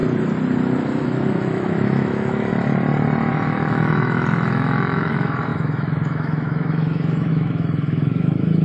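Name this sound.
vehicle engine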